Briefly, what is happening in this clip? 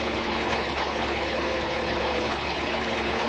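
Tow truck engine running steadily while it drives a winch pulling a stuck box truck out of a ditch, a constant mechanical drone with a held tone.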